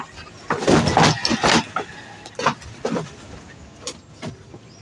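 Handling noise: irregular clicks, rustles and light knocks as cloth and small objects are handled, with a quick loud cluster about a second in and scattered single ticks after.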